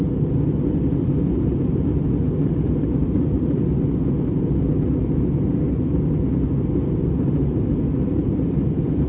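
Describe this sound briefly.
Steady low rumble of an Airbus A320-200 in flight, heard inside the cabin: engine and airflow noise that holds even throughout.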